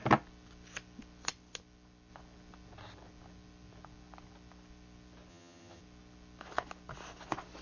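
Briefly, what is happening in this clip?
Intermittent handling of thick double-sided tape and cardstock: short snips, rustles and taps come and go.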